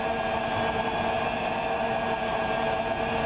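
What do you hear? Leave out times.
Quadcopter's electric motors and propellers whining steadily in flight, heard close from the craft itself.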